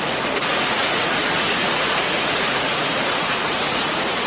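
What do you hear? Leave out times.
Heavy downpour hammering onto a flooded street and splashing into standing water, a dense steady hiss.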